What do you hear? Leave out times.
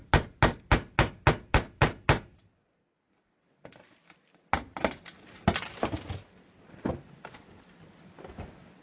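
Hammer blows and knocking on sheet-metal roofing: scattered knocks.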